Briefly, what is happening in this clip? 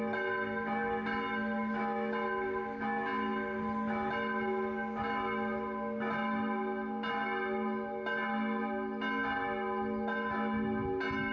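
Church bells of the Protestant church in Binz ringing: strikes follow in a steady, rapid rhythm and overlap over a lasting hum.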